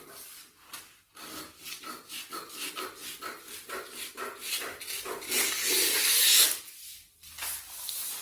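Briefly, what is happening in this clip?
Scissors cutting a paper pattern along a traced line.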